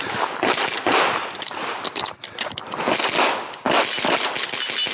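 A .22LR rifle fired in quick strings of sharp shots, each with a short echo.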